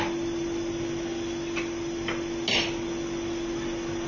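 A steady low electrical hum with four short, sharp clicks; the loudest comes just before two and a half seconds in.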